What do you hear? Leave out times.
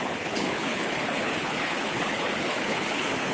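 Steady rushing of river water pouring over a low weir.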